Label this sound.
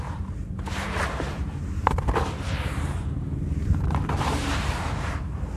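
sand cement crumbling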